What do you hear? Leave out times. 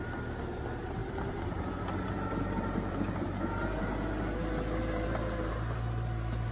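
Heavy diesel earthmoving machinery, bulldozer and dump truck engines, running with a deep steady drone that shifts slightly in pitch as the engines work.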